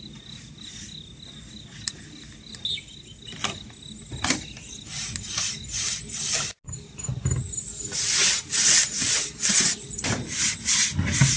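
A flat paintbrush rubbing paint onto bamboo floor slats in repeated strokes, which come quicker and louder in the second half, about two a second. Insects trill steadily through the first half.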